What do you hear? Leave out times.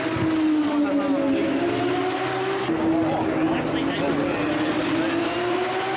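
Open-wheel racing cars running at speed on the circuit, their high engine note loud and unbroken.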